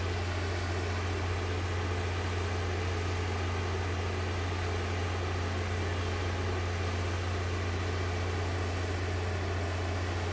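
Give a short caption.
Engine of a large crane running steadily as it holds a water tower's spherical tank aloft: an even, low drone that does not change.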